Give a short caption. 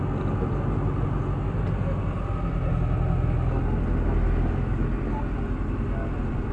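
Tractor engine running steadily under load while it pulls a grass tedder across a meadow.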